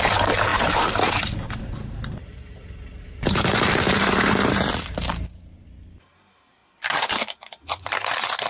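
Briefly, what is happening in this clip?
A car tyre rolling slowly over small objects and crushing them, in three bouts of dense crackling and snapping. The first bout, with a low steady hum underneath, is wire-frame ornaments being flattened. The last bout, after a brief silence, is plastic toy cars breaking.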